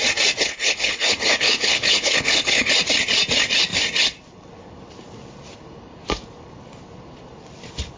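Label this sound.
hand saw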